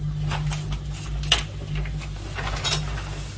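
Two or three short, light clicks and taps of kitchen utensils being handled, the sharpest about a second in and near two and a half seconds in, over a steady low hum.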